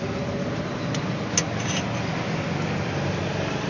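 Steady low rumble of road traffic, with a few light clicks of utensils against bowls about one and a half seconds in.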